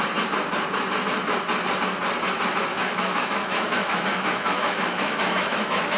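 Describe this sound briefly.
Darjeeling Himalayan Railway B-class narrow-gauge steam locomotive working hard as it approaches: rapid, even exhaust beats over a steady hiss of steam.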